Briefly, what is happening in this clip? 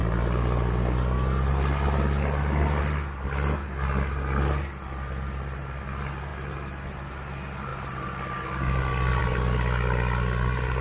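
Diesel tractor engine working under load, its pitch stepping up and down several times as it pulls, with a thin steady high whine above the engine note.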